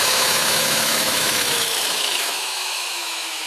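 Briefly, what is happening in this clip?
Dongcheng DJJ32 electric sheet metal shear running and cutting sheet metal: a loud, harsh buzz with a motor whine that rises and sags as the blades work through the sheet. It comes in three stretches split by abrupt breaks.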